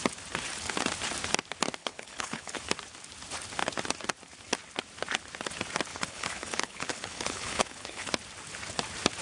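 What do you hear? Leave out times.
Rain falling steadily, close drops landing as a dense run of sharp taps over an even hiss.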